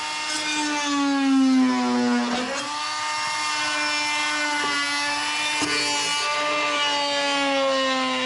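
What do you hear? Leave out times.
Corded oscillating cutoff tool (oscillating multi-tool) running flat out with a high motor whine. The pitch sags and recovers again and again as the blade bites into the plastic tab it is cutting.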